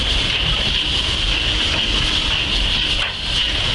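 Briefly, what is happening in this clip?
DR class 03 steam locomotive rolling slowly past, steam hissing steadily from around its cylinders over a low rumble.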